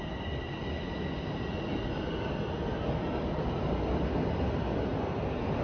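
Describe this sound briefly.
Bombardier Toronto Rocket subway train pulling out of the station.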